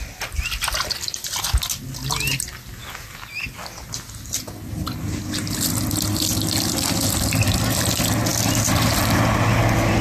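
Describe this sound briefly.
Water splashing and pouring in a metal pan as tomatoes are rinsed.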